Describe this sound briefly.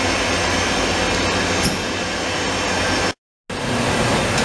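Trumpf Trumatic L2530 4 kW CO2 laser cutting machine running.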